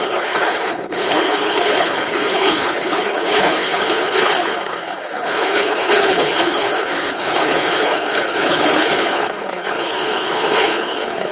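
Electric mixer grinder running continuously with a small stainless steel jar, chopping solid chunks down toward a paste; the motor's pitch wavers as it works.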